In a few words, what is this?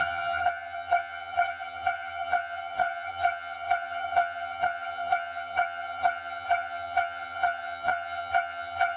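level crossing bell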